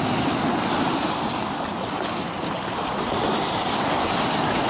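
Surf breaking and washing over a boulder beach, with wind buffeting the microphone and a few light clicks.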